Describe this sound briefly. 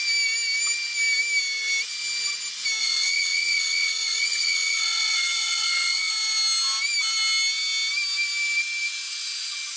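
Handheld electric router cutting a barrel groove along a wooden rifle-stock blank.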